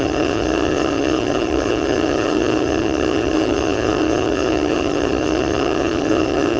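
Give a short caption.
A steady, unchanging machine hum.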